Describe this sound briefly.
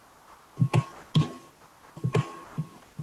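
Computer mouse clicking a handful of times, some in quick pairs, with near silence between the clicks, while screen sharing is being started.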